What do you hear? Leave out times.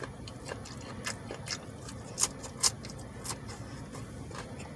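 A person eating tacos quickly.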